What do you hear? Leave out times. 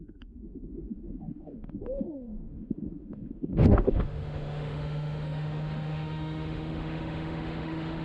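Muffled water noise from underwater.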